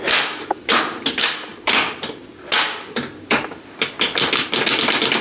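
Sharp metallic clicks and snaps as the ATV's control linkages are worked and adjusted by hand. A few scattered clicks come first, then a quick, irregular run of clicks starting about three and a half seconds in.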